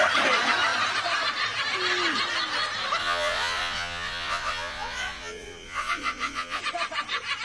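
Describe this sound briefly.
Hard laughter in fast repeated pulses, on and off throughout.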